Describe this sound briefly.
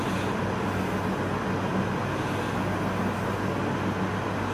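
Steady background noise: an even hiss with a low hum underneath, unchanging throughout, with no distinct strokes or knocks.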